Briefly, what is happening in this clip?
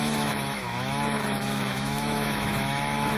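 Dolmar MS-4510 brushcutter's 45 cc two-stroke engine running at high revs while its three-tooth blade cuts grass.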